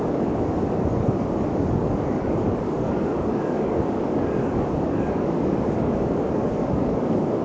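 Steady beach wind and surf noise: an even rushing hiss that never lets up.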